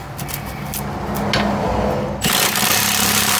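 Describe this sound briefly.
Milwaukee Fuel cordless impact wrench hammering on a rusted 24 mm lower shock absorber nut to break it loose. A few clicks and knocks come first as the socket is fitted.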